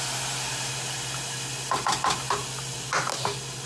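Saucepan of toasted quinoa and milk on the stove giving a steady sizzle, then two quick clusters of sharp knocks about two and three seconds in: a wooden spoon and cup tapping against the metal saucepan.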